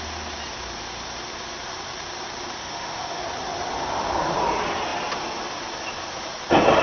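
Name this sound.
car crash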